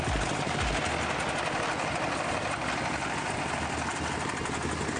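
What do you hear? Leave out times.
Engine-driven silage machine running steadily while corn stalks are fed into it.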